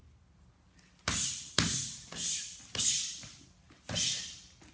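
Muay Thai strikes (punches, elbows, knees and kicks) landing on Thai pads and a belly pad held by a partner. There are about five sharp hits in quick, uneven succession, the loudest two coming close together a little over a second in.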